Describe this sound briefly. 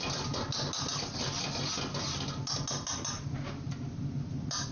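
Food sizzling in a steel wok over a high gas flame as it is stirred and scraped with a metal ladle, with repeated clinks of the ladle against the wok. A steady low hum runs underneath.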